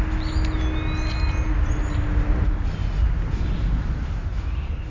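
Outdoor ambience with a steady low rumble, and a faint bird call gliding down in pitch about a second in.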